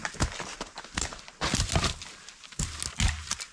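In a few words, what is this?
footsteps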